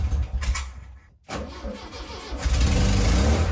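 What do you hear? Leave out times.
1971 VW Beetle 1300's air-cooled flat-four being started after sitting for a couple of weeks.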